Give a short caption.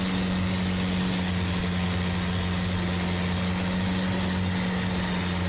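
Long-tail boat engine running steadily under way, a low even drone with a constant hiss over it.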